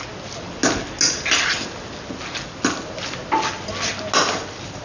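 A metal fork mixing ground meat in a stainless steel bowl, its tines clinking and scraping against the bowl in irregular strokes. There are about six sharp clicks, the loudest a little after four seconds in.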